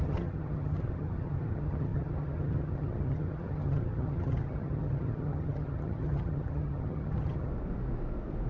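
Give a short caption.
Car driving along a highway heard from inside the cabin: a steady low road and engine rumble, with several short knocks and thumps from bumps in the road.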